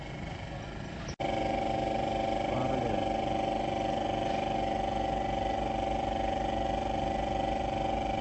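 Toyota Corolla Altis engine idling steadily after its transmission oil change, with a steady hum over it. The sound cuts out for an instant about one and a half seconds in, then carries on louder.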